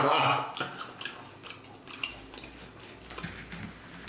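The tail of a man's voice, then faint scattered clicks and taps as he handles food in a plastic takeout bowl.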